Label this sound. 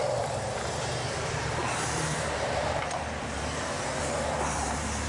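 rumble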